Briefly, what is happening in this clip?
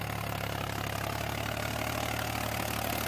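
Mahindra 265 DI XP Plus tractor's three-cylinder diesel engine pulling steadily under load, with a nine-tine cultivator pressed deep into the soil.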